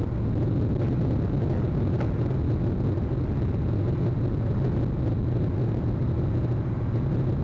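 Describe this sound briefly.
Steady low rumble of wind buffeting an outdoor microphone.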